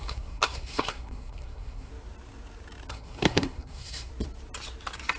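Hand scissors snipping the corners off black cardstock flaps: a few short sharp snips spread through, with the card handled between cuts.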